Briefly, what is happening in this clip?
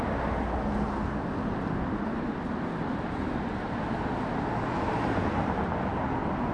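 Steady city road traffic, vehicles passing one after another.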